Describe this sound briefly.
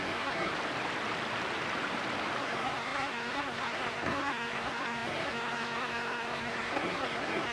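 Small woodland stream babbling over rocks in a steady, even rush of running water.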